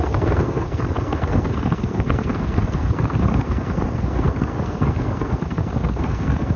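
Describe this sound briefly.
Wind buffeting the microphone of a motorboat running fast, over the steady drone of its twin outboard motors and rushing water.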